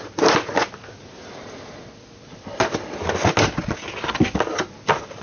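A cardboard box being opened by hand. A couple of short scrapes come as a blade slits the tape under half a second in; after a pause, sharp cardboard snaps and rustling follow as the flaps are pulled open.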